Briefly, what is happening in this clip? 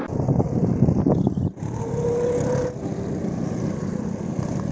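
Go-kart engines running as karts drive round the track.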